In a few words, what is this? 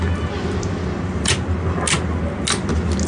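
slime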